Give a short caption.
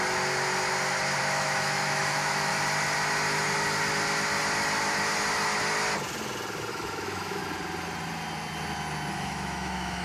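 Chevrolet Silverado pickup's engine making a pull on a chassis dyno.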